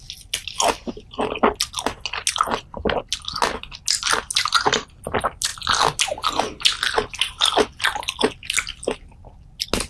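Close-up biting and chewing of fresh lemon slices: quick, irregular, wet crunches and squelches of rind and pulp.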